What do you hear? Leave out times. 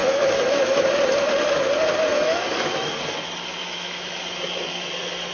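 Electric burr coffee grinder grinding beans fine.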